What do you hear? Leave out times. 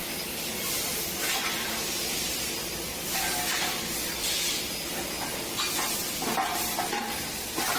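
Steady hissing machine noise of a metalworking shop.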